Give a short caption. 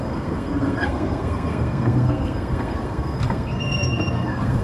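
Electric trams running on their rails: a steady rumble of wheels on track.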